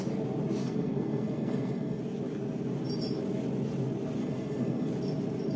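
Steady low rushing pink noise, a sleep sound played to settle a baby, with a few brief rustles of the fabric baby wrap being adjusted.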